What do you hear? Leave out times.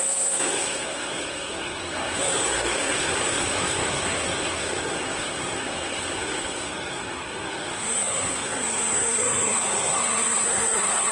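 Heavy diesel trucks running past on a hill road, engine and tyre noise rising as they come close.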